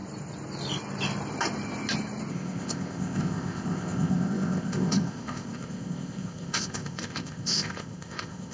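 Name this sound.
drill stand lever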